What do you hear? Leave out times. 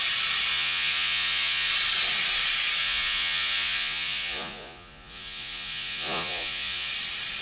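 A vintage recording of a British steam locomotive played from a vinyl LP through speakers.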